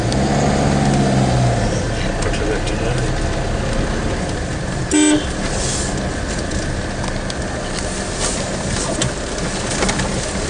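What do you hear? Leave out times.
Vehicle driving slowly, heard from inside, with a steady low engine and road rumble.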